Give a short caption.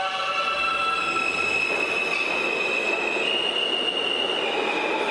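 New York City Subway R160 train accelerating out of an underground station.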